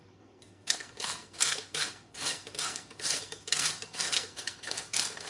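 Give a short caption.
Hand-cranked metal flour sifter sifting powdered sugar.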